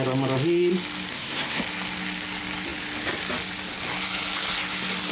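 Raw chicken pieces sizzling in hot fried spice paste in a wok, with a wooden spatula scraping and knocking against the pan a few times as they are stirred in. The sizzle grows brighter about four seconds in.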